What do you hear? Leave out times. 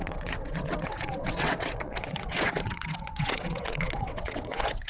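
Foil wrapper of a Bowman Chrome baseball card pack being torn open and crinkled by hand.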